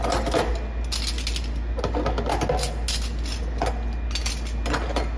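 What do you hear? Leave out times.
Metal cutlery clinking and rattling as spoons, knives and scissors are pulled one by one out of a plastic utensil caddy in a dish drying rack.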